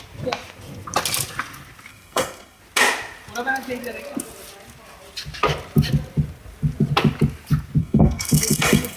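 Hard plastic clicks and knocks as a centre armrest console is pushed and fitted into place between car seats, one sharp knock about two and a half seconds in and a quicker run of small knocks from about six seconds on.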